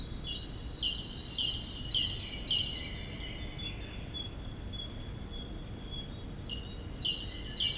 Fisksätra Allé, Sikg - 4h11 le réveil des oiseaux